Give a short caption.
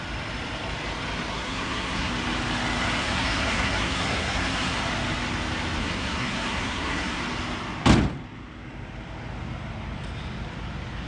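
Cadillac Fleetwood Brougham's V8 idling smoothly with its hood open, a steady hum with a faint even tone.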